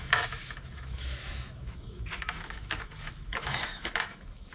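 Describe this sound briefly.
Carbon-fibre Mivv silencer being pushed by hand onto the exhaust link pipe: irregular metal scrapes and light clicks as the slip joint is worked home.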